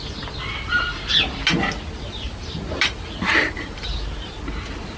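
A metal spoon clinking twice against an enamel plate, sharp and brief, with a few faint bird chirps.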